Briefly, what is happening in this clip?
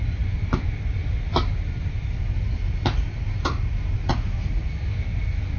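Inside a moving passenger train carriage: the steady low rumble of the train running at speed, with a faint steady high whine. Five short sharp clicks or knocks are spread through it.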